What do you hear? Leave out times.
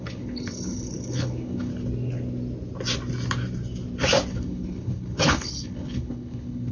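A dog's quiet sounds.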